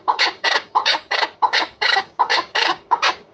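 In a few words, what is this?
chukar partridge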